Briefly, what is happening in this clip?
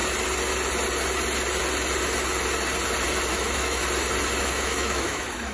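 Wagner Control Pro 250M airless paint sprayer's pump and motor running steadily with a low hum while being primed with water to flush it through.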